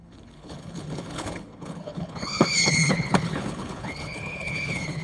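A small child shrieking with delight twice, long high squeals, over the low rumble of a homemade roller-coaster car rolling along its track, with a few sharp clacks from the wheels near the middle.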